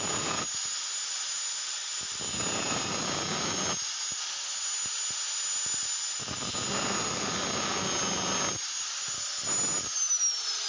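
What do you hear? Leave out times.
Electric angle grinder running with a high whine while a used engine valve is pressed against its disc in several separate bursts of grinding, shaping the valve into a homemade valve-seat cutter.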